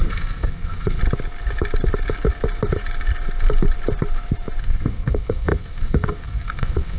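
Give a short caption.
Mountain bike clattering over a rough trail on a fast descent: a dense, irregular run of knocks and rattles as it bounces over stones and ruts, over a steady low rumble.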